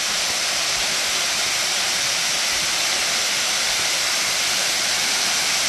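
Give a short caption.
Waterfall spilling down a rock face in a steady, even rush of water that grows slowly louder as it is approached. It is running at a low, late-summer flow.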